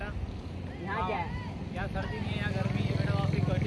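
Men's voices and laughter over the low, pulsing sound of a motorcycle engine running close by, which grows louder in the second half.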